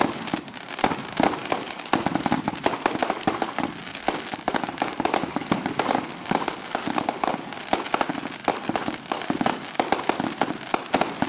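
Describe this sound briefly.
Consumer fireworks finale: many cakes and reloadable aerial shells going off at once, a dense, unbroken barrage of bangs and bursts with no let-up.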